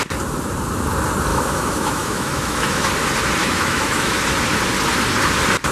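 Heavy hurricane rain and wind, a steady rushing noise, cut off very briefly twice, about a third of a second in and near the end.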